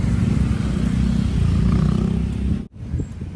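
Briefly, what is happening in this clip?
Street traffic.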